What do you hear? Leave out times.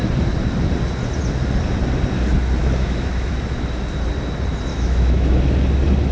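A vehicle driving along a road: a steady low rumble of engine and road noise.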